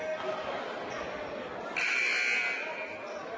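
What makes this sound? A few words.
buzzer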